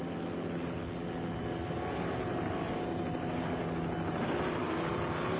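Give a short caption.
Helicopter in steady flight, its engine and rotors making a continuous drone of several even tones over a rushing noise, the pitch wavering slightly now and then.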